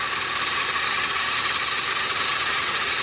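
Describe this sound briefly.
Nitro glow engine of a Hirobo Sceadu Evolution 50 RC helicopter, an O.S. 50 SX Hyper, running steadily with the model on the ground.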